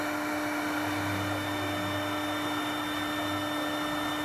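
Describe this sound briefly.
CNC router engraving a line drawing into a wooden board: the high-speed spindle runs with a steady whine over the hiss of the bit cutting.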